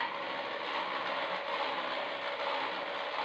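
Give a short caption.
Electric hand mixer running at a constant speed, its beaters whipping eggs in a glass bowl: a steady whir with an even hum.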